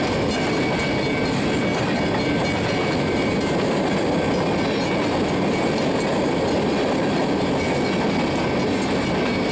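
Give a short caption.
Freight train of steel rock gondola cars rolling past close by: a loud, steady rumble of steel wheels on the rails, with a thin steady high tone over it.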